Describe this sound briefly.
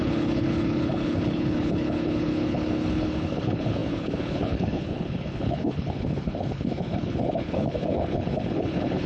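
Motorcycle engine running while the bike is ridden.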